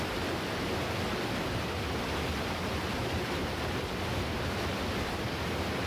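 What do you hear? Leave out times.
Steady rush of flowing river water, a full, even hiss.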